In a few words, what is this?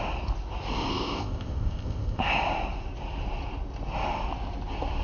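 breathing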